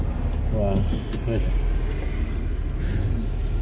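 Steady low rumble of a car's engine and road noise heard from inside the cabin, with a voice speaking briefly about a second in and a sharp click just after.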